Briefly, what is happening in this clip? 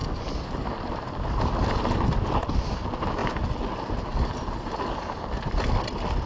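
Mountain bike riding fast downhill on a dirt singletrack: tyres rumbling over the trail and the bike rattling, with frequent short knocks from bumps.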